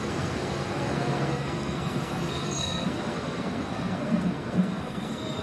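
Electric street tram moving off past the platform, a steady low motor hum that fades after about three seconds, with a faint high wheel squeal from the rails around the middle.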